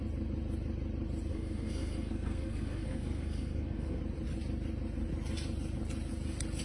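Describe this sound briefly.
Steady low hum of a car engine idling, heard from inside the cabin.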